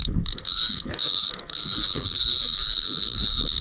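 Spinning reel's drag buzzing as a hooked fish pulls line off against it while the reel is cranked. It is a high-pitched buzz that breaks off briefly a couple of times in the first second and a half and then runs steadily.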